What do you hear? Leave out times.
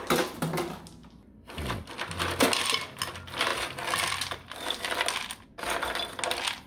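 Ice cubes clattering and clinking into a glass dish as they are dropped in by hand, a few cubes at a time.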